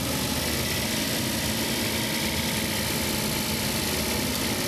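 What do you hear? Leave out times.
Toyota Tank's 1.0-litre three-cylinder engine idling steadily with the air conditioning on while the system is charged with R134a refrigerant.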